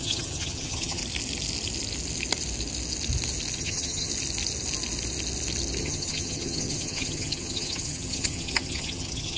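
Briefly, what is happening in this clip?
Steak frying in oil in a skillet on a portable butane camp stove: a steady sizzle dotted with small pops and crackles.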